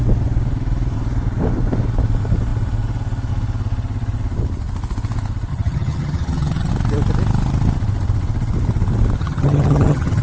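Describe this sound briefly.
Motorcycle engine running steadily as a low, continuous drone while riding along a mountain road.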